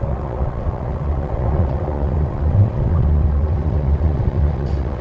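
Class 321 electric multiple unit running into the platform: a steady low rumble of wheels and traction equipment, growing a little louder as it comes closer.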